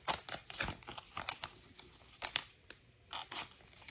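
Plastic card sleeve and trading card being handled, giving a string of short, faint crinkles and rustles as the card is slid into the sleeve.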